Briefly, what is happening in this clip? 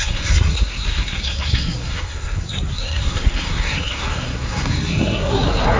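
Many birds chirping and calling in quick, short curved notes, over a steady low rumble of wind on the microphone.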